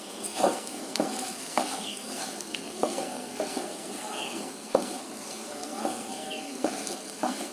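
Spatula stirring pieces of taro root (arbi) and dry spices in a nonstick pan, scraping the pan in short strokes every second or so over a light frying sizzle.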